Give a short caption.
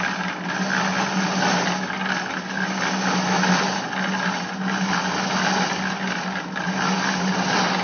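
Small drum concrete mixer running, its motor humming steadily while the mortar tumbles and rattles inside the turning drum, with irregular scraping and knocking as the hoe works the mix at the drum's mouth.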